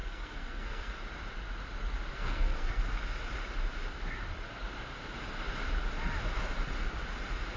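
Whitewater rapids rushing around an inflatable raft: a steady hiss of churning water over a heavy low rumble of wind and water on the microphone. It grows louder about two seconds in as the raft runs into the white water, and again near the end.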